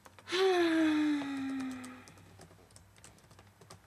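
A woman's voice making one long wordless sound that falls slowly in pitch, followed by light scattered clicks of typing on a computer keyboard.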